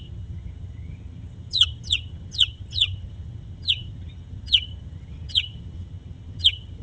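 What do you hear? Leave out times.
Young white silkie chick peeping: short, high calls that fall quickly in pitch, some single and some in quick runs of three or four, over a steady low rumble.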